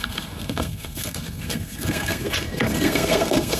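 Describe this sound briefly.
Cardboard display box being opened by hand: the lid tearing loose and scraping, with rustling and a few sharp clicks and taps as the cardboard is folded back.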